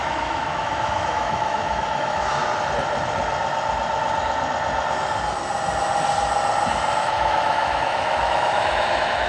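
Radio-controlled model truck running with a steady whine of small electric motors and gears; the pitch sags and climbs again around the middle. A high hiss joins about four and a half seconds in and lasts roughly two seconds.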